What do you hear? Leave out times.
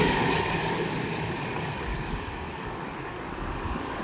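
A Meitetsu red-and-white electric multiple-unit train passing close by on the track.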